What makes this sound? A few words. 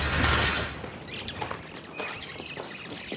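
metal gate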